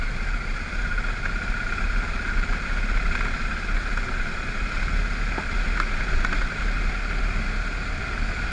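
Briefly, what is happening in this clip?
BMW F650GS motorcycle riding on a gravel road: the engine runs steadily with a constant low rumble, mixed with wind noise on the microphone.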